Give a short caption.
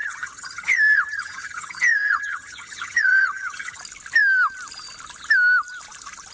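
A man whistling an imitation of a Tanzanian bird call.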